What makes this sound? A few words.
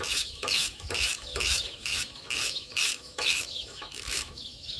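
scraping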